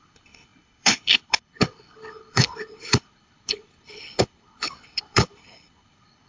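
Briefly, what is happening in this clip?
Machete chopping at the base of a bamboo clump among dry leaves: a series of sharp, irregular strikes in small clusters, with short pauses between.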